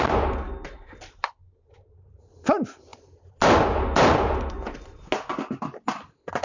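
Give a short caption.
AR-15 rifle gunfire.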